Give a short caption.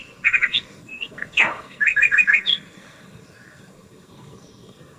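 Small birds chirping.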